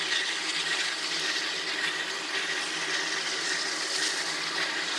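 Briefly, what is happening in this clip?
Narrow-gauge steam locomotive No. 168, a 4-6-0 ten-wheeler, moving slowly with its passenger train: a steady hiss with a faint high ring and no distinct exhaust beats.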